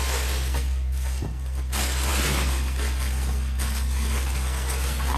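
Honeycomb kraft packing paper and white tissue paper rustling and crinkling as they are pulled apart by hand and unwrapped from boxed plates, with a couple of brief pauses.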